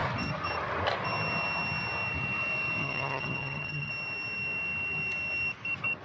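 Handheld breathalyser sounding two short beeps, then a steady high-pitched tone while a man blows one long breath into it, with the rush of his breath heard throughout. Near the end the tone stops and gives a couple of quick beeps.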